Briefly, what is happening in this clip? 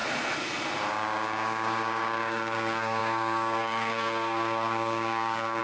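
Twin Pratt & Whitney PT6A turboprops of a USAF MC-12W (Beechcraft King Air 350ER) running on the runway, a propeller drone over engine noise.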